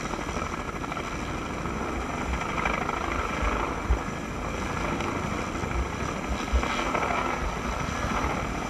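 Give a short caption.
Helicopter rotor and engine noise heard from the short-haul line hanging beneath it.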